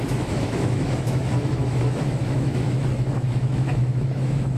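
Steady, loud low drone of a large ship's machinery heard on the open deck, a constant hum with a noisy rush over it.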